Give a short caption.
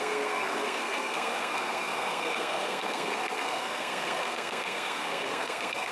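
Model train running along the track: a steady motor and gear whir mixed with wheel-on-rail rolling noise, with a few light clicks along the way.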